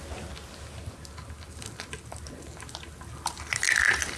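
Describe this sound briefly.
A hen's egg cracked against a knife blade.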